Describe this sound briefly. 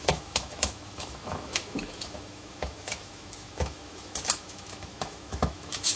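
Light, irregular clicks and rustles of fingers handling and pressing down small pieces of cardstock.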